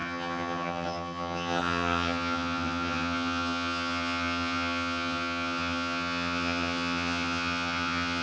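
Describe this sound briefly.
Rally car engine heard from inside the roll-caged cockpit.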